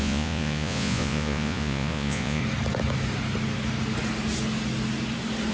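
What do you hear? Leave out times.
A steady low electrical or fan-like hum in the room, with a few faint light knocks and rustles of handling.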